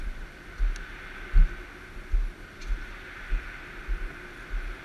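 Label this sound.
breathing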